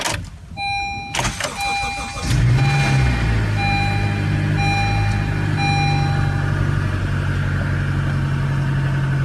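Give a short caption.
Clicks, knocks and rustling as the key fob unlocks the car.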